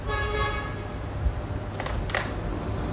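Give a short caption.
A sheet of paper being handled and pressed flat on a folder, with two sharp clicks, over a steady hiss.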